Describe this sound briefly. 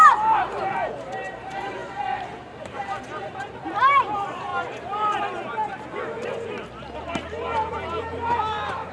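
Indistinct shouting from rugby players and sideline spectators.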